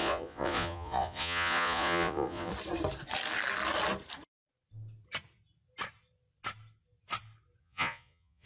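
A drawknife shaving pale wood off a log, in three or four long scraping strokes. Then a hammer taps the spine of a cleaver set on a watermelon: about eight sharp metallic clicks, roughly one and a half a second.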